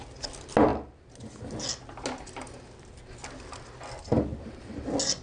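Paddle wire being wrapped tightly around a bundle of evergreen boughs on a metal wreath form: rustling of the greens and scattered small metallic clicks, with one sharp click about half a second in.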